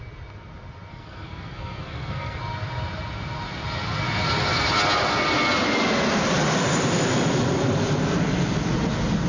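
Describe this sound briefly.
Airbus A320 jet airliner on landing approach passing low overhead.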